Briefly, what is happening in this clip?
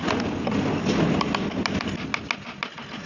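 Hand-pushed carving gouge cutting into an MDF panel: several runs of rapid scraping clicks as the blade chatters through the board. A steady low hum lies underneath.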